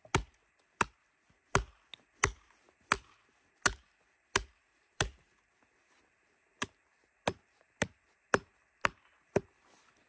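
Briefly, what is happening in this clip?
A hatchet chopping into a log.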